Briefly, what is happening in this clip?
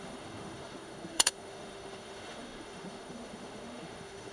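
Stream water flowing.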